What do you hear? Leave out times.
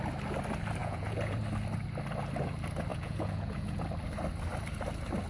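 Golden retriever wading and splashing through shallow water, its legs churning the surface in irregular, continuous splashes.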